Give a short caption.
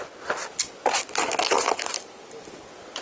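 A shipping box and its packing being pulled open by hand: three bursts of crinkling, scraping and small knocks.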